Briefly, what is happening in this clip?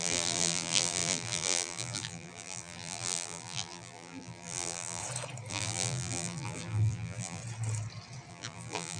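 Eating sounds of chicken wings being bitten and chewed: irregular small wet mouth clicks, smacks and crackles, with the crinkle of a disposable plastic glove handling the meat.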